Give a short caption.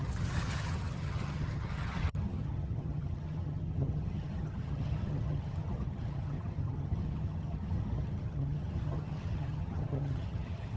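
Bass boat's outboard motor running at low speed, a steady low drone with water wash and wind on the microphone.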